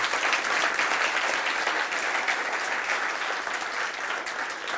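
Audience applauding: many hands clapping at once, steady, easing off slightly near the end.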